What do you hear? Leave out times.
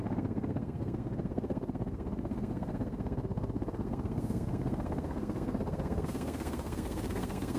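Ka-52 attack helicopter running close by as it hovers in to land: a loud, steady, fast chop from its coaxial rotors over the turbine noise.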